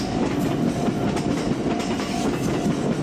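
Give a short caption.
JR Kyushu 787-series electric express train running past at close range, its wheels clattering over the rail joints.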